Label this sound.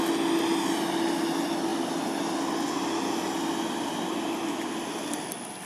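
truck engine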